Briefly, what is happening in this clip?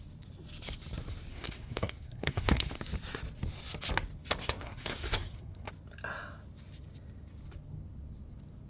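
Plastic protective film being peeled and torn off a new smartphone, with crackling tears and rustling.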